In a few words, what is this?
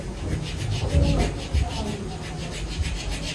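marker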